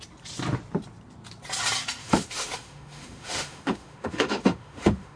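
Hollow plastic knocks and clatter from a children's playhouse door and frame being pushed and banged, a string of separate sharp knocks mixed with short scraping noises.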